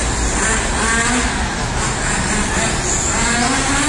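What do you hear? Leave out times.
Radio-controlled on-road cars lapping a track, their motors whining up and down in pitch as they speed up and slow for the corners, over a low steady rumble.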